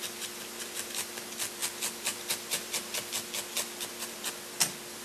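Felting needle stabbing rapidly and repeatedly into wool, faint, soft pokes at about four a second as the wool is sculpted, with a single sharper tick near the end.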